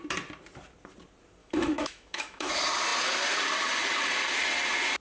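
Clicks and a knock as the lid goes onto a glass blender jar and the jar is seated on its base. Then an Oster blender runs steadily for about two and a half seconds, grinding dry oats into flour, and cuts off suddenly.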